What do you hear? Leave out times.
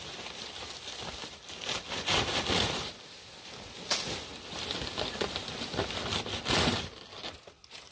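Palm-leaf thatch rustling and crackling as the leaves are handled and pushed into a hut roof, in irregular strokes with sharp snaps now and then.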